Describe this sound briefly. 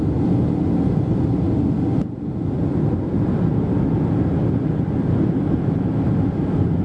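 Steady engine and airflow noise inside an airliner cabin on approach.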